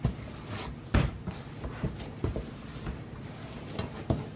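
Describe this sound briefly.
Hands kneading and slapping a ball of soft red-chile corn masa dough in a stainless steel bowl: soft pats and squishes, with a few sharper knocks of dough or hand against the bowl.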